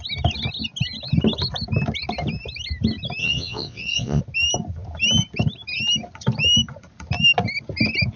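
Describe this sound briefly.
A brood of two-day-old coturnix quail chicks peeping continuously: many short, high, overlapping cheeps with frequent soft low knocks underneath.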